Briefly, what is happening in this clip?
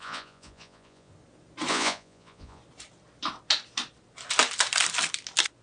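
Kitchen handling noises: a run of clicks, knocks and rustles as food is handled.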